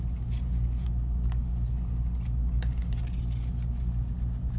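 A steady low hum with faint, irregular ticks and rustles from trading cards and pack wrappers being handled.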